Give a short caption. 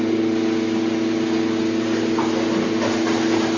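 Steady machine hum with several held low tones, unchanging throughout, typical of the pumps and air-handling plant of an indoor pool hall.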